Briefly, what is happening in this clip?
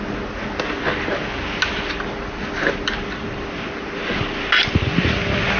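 Light, scattered metal clicks and clinks of a feeler gauge blade worked against the rocker arms and valve stems of a Mercury 3.5 hp four-stroke outboard during a valve-clearance check, over a steady low hum.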